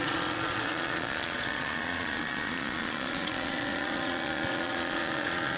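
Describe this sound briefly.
Water pouring and trickling down a tabletop fountain's cascade of small clay cups into a basin, with fine splashing. Under it runs a steady hum from the fountain's small electric water pump.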